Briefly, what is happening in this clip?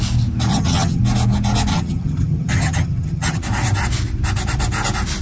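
A felt-tip pen writing a line of handwriting on a spiral-bound sketchbook page.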